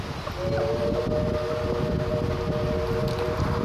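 A distant siren holding a steady chord of a few tones, which comes in about half a second in. Irregular low rustling and knocks close to the microphone run underneath it.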